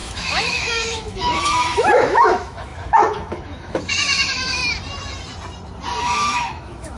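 Nigerian Dwarf goats bleating, about five separate calls with a wavering pitch, the loudest around the middle. These are hungry goats calling at feeding time.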